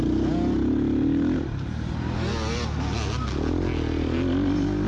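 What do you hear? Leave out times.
KTM 250 XC-F four-stroke single-cylinder dirt bike engine revving up and dropping back again and again as the rider works the throttle and shifts gears while racing.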